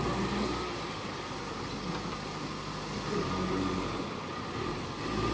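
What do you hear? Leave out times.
JCB backhoe loader's diesel engine running under load as the machine drives through floodwater, its revs rising and falling.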